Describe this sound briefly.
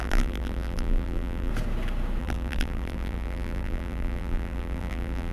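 Mercedes-Benz Citaro C2 city bus idling at a standstill: a steady low engine drone from its rear-mounted engine.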